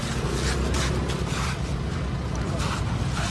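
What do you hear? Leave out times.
Steady low hum of a fire engine's running engine at a burning city bus, under people's voices.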